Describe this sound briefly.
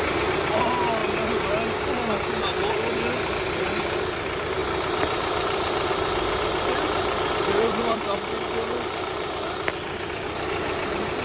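A vehicle engine idling with a steady hum, with indistinct voices over it.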